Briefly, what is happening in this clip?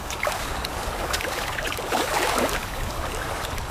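Water lapping in small, irregular splashes against a shore or hull, with a steady low wind rumble underneath.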